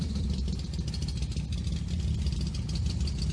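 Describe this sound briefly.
Vehicle engine and road rumble, a steady low drone that slowly grows louder.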